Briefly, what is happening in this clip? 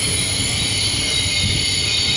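Trenitalia passenger coaches rolling past on the rails, a steady rumble with the wheels squealing in several high, wavering tones.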